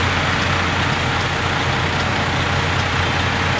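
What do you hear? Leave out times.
Truck engine running steadily at idle, heard from inside the cab: an even low hum with no changes.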